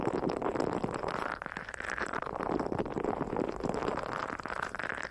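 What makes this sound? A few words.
plastic crinkling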